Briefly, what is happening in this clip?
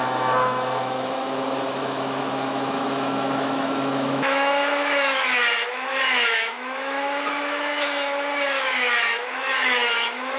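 Jointer-planer's electric motor and cutterhead running while a walnut log section is pushed across the knives.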